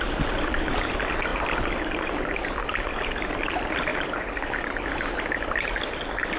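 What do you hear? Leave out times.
A small stream trickling and gurgling faintly.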